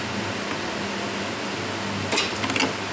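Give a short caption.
Kitchen knife blade clinking and scraping on a plate while small sardines are cut up: a few short, sharp clicks and scrapes, in pairs, over a steady background hum.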